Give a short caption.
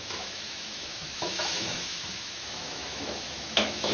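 Hot oil sizzling in a wok over a high gas flame, with a metal ladle knocking and scraping against the wok several times.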